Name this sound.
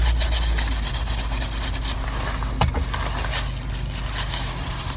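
paper wrapper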